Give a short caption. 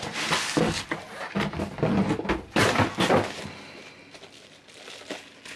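Cardboard record mailer being handled and folded open.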